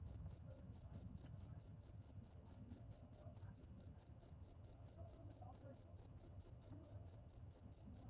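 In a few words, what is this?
cricket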